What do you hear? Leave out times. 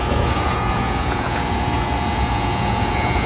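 Outdoor unit of a 5-ton Ruud heat pump running steadily with a humming tone.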